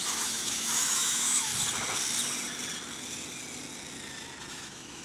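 The 540-size brushless electric motor of a SkyRC Super Rider SR4 RC motorcycle whining as the bike is driven fast on asphalt, with tyre noise.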